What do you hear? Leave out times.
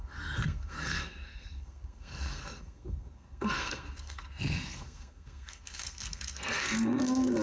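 A person's audible breaths and sighs.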